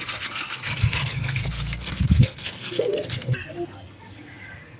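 Flour being sifted by shaking a round metal-mesh sieve over a steel bowl: a rapid, scratchy rustling hiss, with a few low thumps midway, that cuts off about three and a half seconds in.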